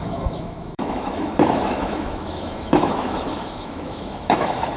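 Three distant shotgun shots, about one and a half seconds apart, fired at turtle doves.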